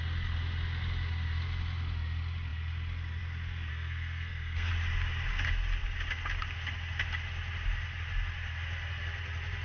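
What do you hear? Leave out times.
Motorcycle engine running while riding, with a steady low engine note.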